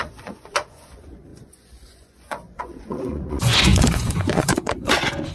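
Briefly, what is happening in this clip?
Clear plastic fridge drawer being cleaned with a broom: a few sharp knocks.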